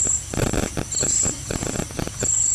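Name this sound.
cricket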